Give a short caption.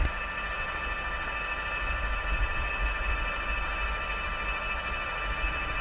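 Metal lathe running, with a steady whine of several high tones from its drive.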